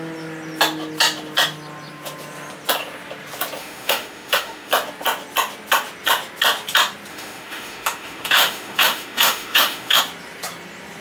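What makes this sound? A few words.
scissors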